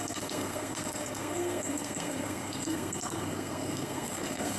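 Soft, squishy handling of masala-coated potato slices on a steel plate, with a few faint clicks scattered through it over a low background hiss.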